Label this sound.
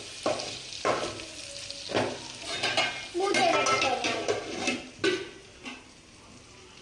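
spoon in pot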